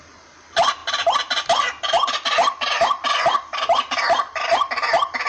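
White-breasted waterhen calling: a fast, even series of loud, harsh 'kwak' notes, each sliding quickly upward, about two and a half a second, starting just under half a second in.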